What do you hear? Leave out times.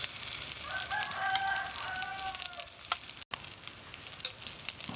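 Eggplant slices frying in oil in a pan with a steady sizzle and occasional clicks of a spatula.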